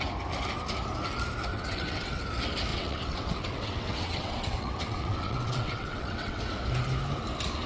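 An emergency vehicle siren wailing, its pitch slowly rising and falling about once every four seconds, over a steady street-traffic rumble.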